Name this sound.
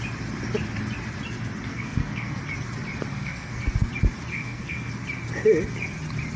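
outdoor ambience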